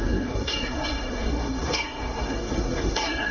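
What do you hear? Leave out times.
Narrow-gauge steam locomotive of the Disneyland Railroad approaching and passing close by with its train.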